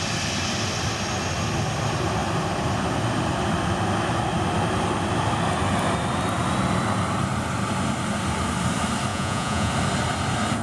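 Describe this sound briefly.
Jet engines of a Boeing 737 running steadily on the runway: a constant rush with a thin, high, steady whine over it.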